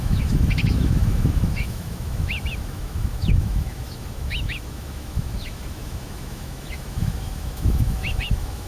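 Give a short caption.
Small birds chirping.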